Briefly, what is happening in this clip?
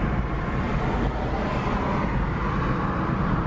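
Car driving at highway speed, heard from inside the cabin.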